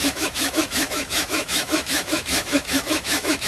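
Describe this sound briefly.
Folding hand saw cutting through a dead tree limb in quick, even push-pull strokes, the teeth rasping through the wood.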